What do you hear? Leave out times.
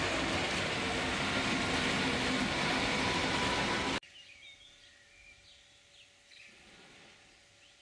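Class 232 diesel locomotive hauling a train of log wagons past, its engine growing steadily louder as it approaches, with a whine that falls slightly in pitch.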